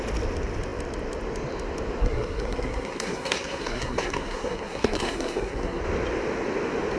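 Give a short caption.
Shallow river water rushing steadily over a weir and around the wader.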